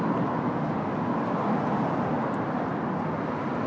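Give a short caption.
City road traffic: cars driving past one after another, a steady rush of engine and tyre noise that swells and fades gently as each one goes by.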